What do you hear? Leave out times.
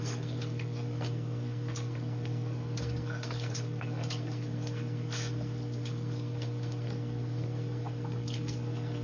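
Fingers picking apart cooked crab shell and chewing: scattered small clicks and crackles.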